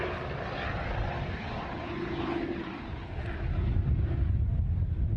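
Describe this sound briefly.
RAH-66 Comanche helicopter flying past and away.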